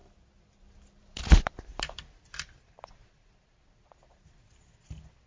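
Handling noise: a sharp knock about one and a half seconds in, then a few small clicks and rustles, and another knock near the end.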